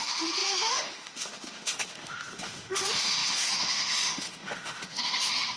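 A young goat bleating three times, a couple of seconds apart.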